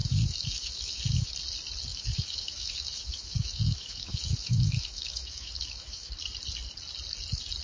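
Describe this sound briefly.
Fish pieces shallow-frying in oil in a pan, giving a faint steady sizzle, with soft low bumps now and then.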